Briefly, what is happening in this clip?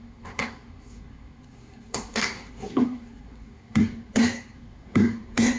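A hard training pistol banging down onto sand dollar fragments on a wooden table, smashing the shell.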